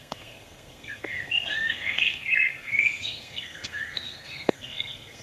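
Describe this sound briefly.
Many small birds chirping at once in bursts of short, high calls, some sweeping upward, with a few sharp clicks.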